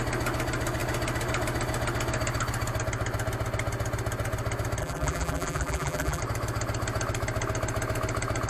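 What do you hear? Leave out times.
Harley-Davidson Evolution 1340 air-cooled V-twin running steadily just after a cold start. The owner finds the rear cylinder's exhaust valve ticking much reduced after the pushrod readjustment, though a slight tick remains.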